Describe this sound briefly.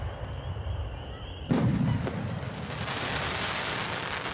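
A 4-inch aerial firework shell. The rumble of its launch fades as it climbs.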